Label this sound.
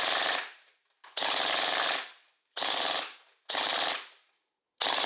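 airsoft gun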